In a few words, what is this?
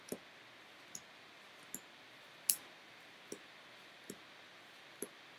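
trading cards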